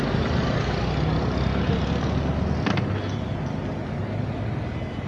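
Street background noise with a steady low engine hum, which eases slightly about three seconds in, where a single sharp click is heard.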